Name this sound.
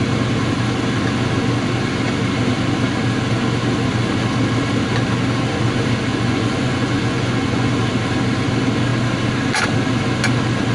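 machine hum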